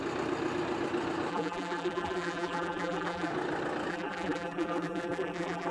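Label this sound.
diesel locomotive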